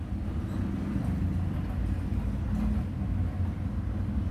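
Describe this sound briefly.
Motor vehicle engine running steadily, a low rumble of street traffic.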